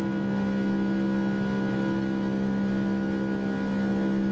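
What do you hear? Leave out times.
Boeing 757-200's turbofan engines at climb power, heard from inside the cabin over the wing.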